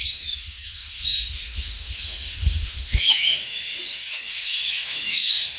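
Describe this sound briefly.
A brood of forpus parrotlet chicks chirping rapidly and continuously in shrill, overlapping calls. A low rumble from the box being handled comes and goes underneath.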